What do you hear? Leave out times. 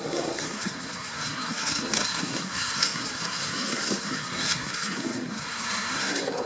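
New Holland 8360 tractor's six-cylinder diesel running under load while its boom-mounted flail hedge cutter chops through a hedge. A steady mechanical din with a constant hum underneath.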